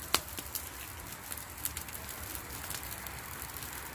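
Bonfire of Christmas-tree branches crackling, with scattered small pops and one loud sharp crack shortly after the start.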